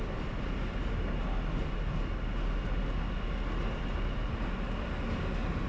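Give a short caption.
New York City subway train running, heard from inside the car: a steady, loud rumble of wheels and running gear with a thin high whine over it.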